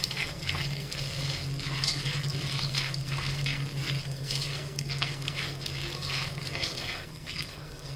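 Peanuts, roasted split chickpeas and curry leaves sizzling in hot butter in a nonstick pan, stirred with a silicone spatula in repeated short scraping strokes. A steady low hum runs underneath.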